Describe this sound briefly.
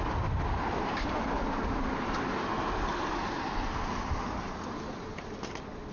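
Tram running on its rails.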